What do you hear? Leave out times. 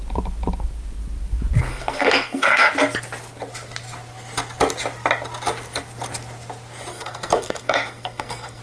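Chisel working a shallow hinge mortise in wood: irregular sharp clicks, knocks and short scrapes of the steel blade on the wood.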